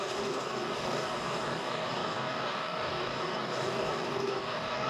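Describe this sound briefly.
A Colchester metal lathe turns brass with a homemade ball-turning cutter: a steady machine whine.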